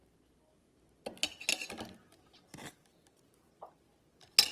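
A spoon scraping ground paste into a cooking pot: a short cluster of scrapes about a second in, a couple of light knocks, and a sharp clink of the utensil against the pot near the end.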